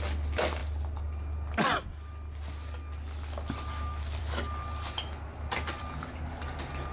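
Footsteps and handling knocks over a steady low hum, with one loud sharp crack about one and a half seconds in.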